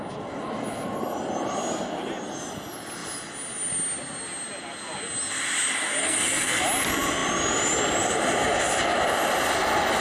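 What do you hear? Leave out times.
Small jet turbine of a radio-controlled L-39 Albatros model jet running with a high whine.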